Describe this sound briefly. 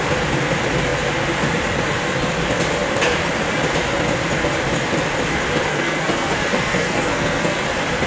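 Roll-cutting machine shaving a cast metal flour-mill roll: a steady mechanical running noise with a constant hum.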